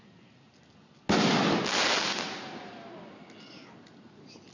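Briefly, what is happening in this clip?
Big Reaper 60-gram canister firework shell fired from a mortar tube: a loud bang as the lift charge launches it.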